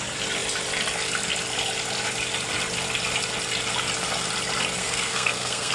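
Pumped water pouring in a steady stream from a PVC pipe outlet into a pond filter tub filled with filter media, splashing continuously, with a steady low hum underneath.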